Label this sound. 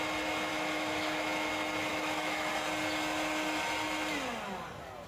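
heat gun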